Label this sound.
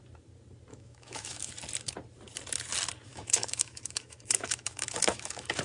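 plastic book cover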